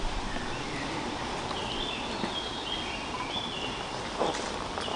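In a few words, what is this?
rustling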